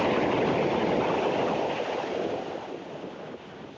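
Ocean swell washing over the rock ledge, a loud rush of surf and foam that fades away from about halfway through as the water drains off.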